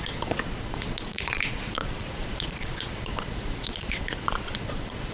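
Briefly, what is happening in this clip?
Hair being handled and combed close to the microphone: irregular crisp crackles and scratches, some coming in quick clusters.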